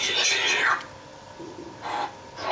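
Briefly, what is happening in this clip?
A voice speaking two short phrases with a pause between them, captioned as 'Yes madam' and 'He's here', which the ghost hunters present as a spirit voice answering them.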